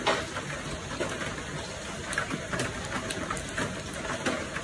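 Steady rain: an even hiss of rainfall with many small scattered drop ticks.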